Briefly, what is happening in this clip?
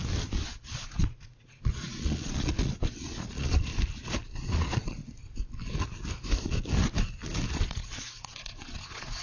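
Thin slatted folding fan handled close to a microphone: its stacked blades are riffled, fanned and rubbed together in a dense crackling, clicking rustle.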